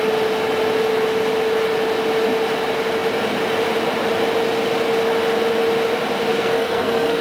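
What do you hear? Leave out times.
Moving passenger train heard from inside a coach: a steady running noise with a whine that slowly rises in pitch.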